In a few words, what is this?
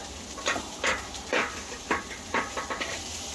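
cooking utensils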